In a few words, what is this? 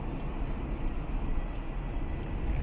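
car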